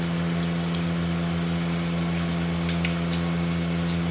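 A steady low machine hum in a small room, with faint scattered clicks and scrapes of a plastic spoon scooping food in a plastic takeaway container.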